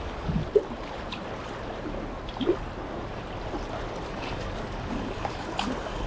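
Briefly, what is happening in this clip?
Small lake waves lapping and trickling at the shore.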